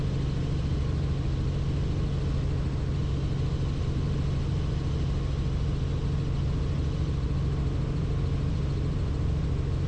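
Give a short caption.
Helicopter running steadily: a constant low hum of rotor and engine with an even rushing noise over it, unchanging throughout.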